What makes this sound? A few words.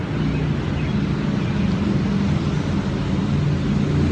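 vehicle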